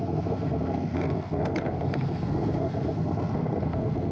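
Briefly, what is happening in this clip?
Steady rumble of a bicycle ride on a paved path: wind buffeting the microphone and tyres running over the surface, with a few knocks as the bike goes over bumps.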